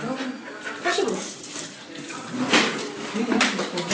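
Australian kelpie whining in wavering, gliding cries, with a couple of short sharp sounds near the end.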